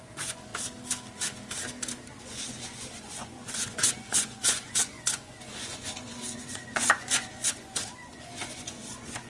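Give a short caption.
A tarot deck being shuffled off-camera: faint bursts of rapid card flicking, several separate rounds with short pauses between them.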